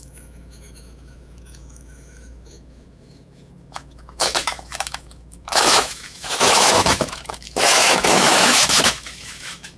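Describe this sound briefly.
Hand work on prepreg carbon fibre cloth.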